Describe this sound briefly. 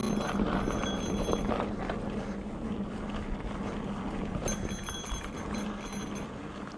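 2020 Trek Fuel EX 5 full-suspension mountain bike being ridden along a dirt trail: steady tyre and ride noise with the bike rattling over the ground.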